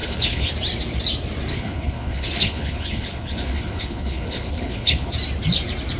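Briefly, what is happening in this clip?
Small birds chirping outdoors in short, scattered calls.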